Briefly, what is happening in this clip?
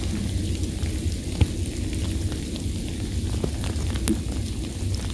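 Light mix of rain, snow and sleet falling.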